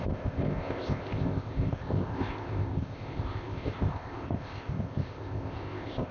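Piper Cub light plane flying overhead, its propeller engine droning steadily and slowly fading as it moves away.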